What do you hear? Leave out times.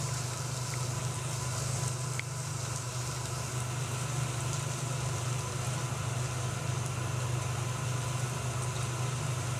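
Food sizzling on a hot teppanyaki steel griddle, with a metal spatula scraping and tapping on the plate. A steady low hum runs underneath.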